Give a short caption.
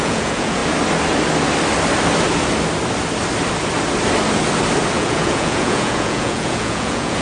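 Gale-force wind blowing across the microphone over the rush of heavy, breaking seas around a ship at sea in a storm.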